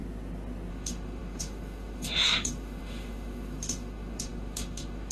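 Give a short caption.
Computer mouse clicking, about a dozen irregular clicks, over a steady low hum.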